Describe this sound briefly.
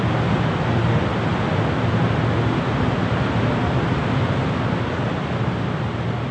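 Waterfall on a river swollen with spring meltwater, rushing steadily.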